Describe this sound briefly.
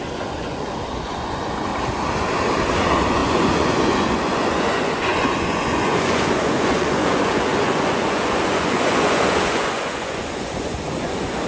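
Small Gulf surf breaking and washing up on a sandy beach.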